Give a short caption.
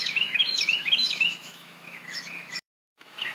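Songbirds singing outdoors.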